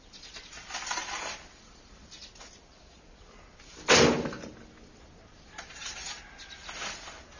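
A few short scraping sounds and one sharp knock about four seconds in that rings briefly, the loudest sound.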